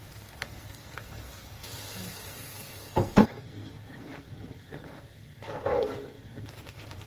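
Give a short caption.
Thick tomato and pepper stew simmering and bubbling in an aluminium pot, with a spoon stirring through it and clicking against the pot.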